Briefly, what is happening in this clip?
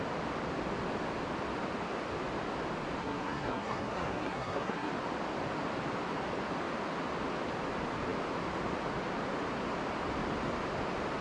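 River water flowing, an even, steady hiss with no change in level.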